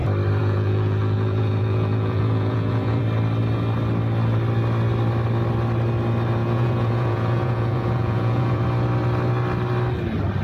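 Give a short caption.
Yamaha FZ25's 249 cc single-cylinder engine and exhaust under way, heard from the rider's seat.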